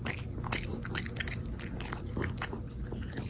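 A Pomeranian chewing something crunchy, heard close up: a quick, irregular run of small crunches and clicks from its teeth.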